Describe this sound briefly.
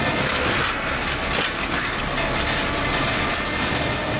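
Cat 299D3 compact track loader's diesel engine running hard under load while the Fecon BlackHawk forestry mulcher drum spins, its pitch wavering as the load changes. Scattered cracks and crunching come from the teeth chewing through brush, wood and soil.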